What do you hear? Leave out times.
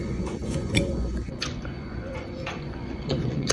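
A metal fork clinking and scraping faintly on a ceramic plate while cutting a piece of waffle.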